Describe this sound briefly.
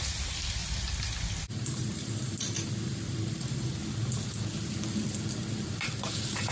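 Chopped garlic sizzling in hot oil in a metal wok, stirred with a wooden spatula that scrapes and knocks against the pan.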